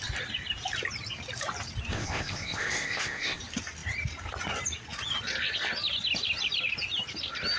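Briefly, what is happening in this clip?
Small birds chirping and twittering, many short overlapping calls.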